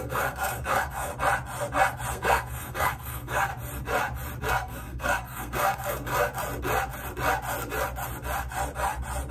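Small flat diamond-grit file rubbing back and forth across the end of a bassoon reed's cane, beveling it flat. A light, even rasp at about three to four strokes a second.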